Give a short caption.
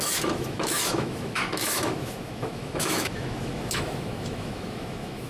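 Ratchet wrench on a long extension bar clicking in runs of short strokes, tightening the fuel tank strap nuts.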